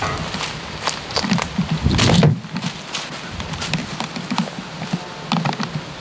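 Footsteps and rustling of someone walking along a leafy woodland path with a handheld camcorder, scattered small crunches and knocks, with one louder brushing rustle about two seconds in. A steady hiss lies underneath.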